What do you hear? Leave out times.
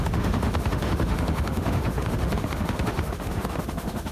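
Bell UH-1 Huey helicopter's two-blade main rotor beating rapidly with the turbine running, heard loud from the open cabin door in flight.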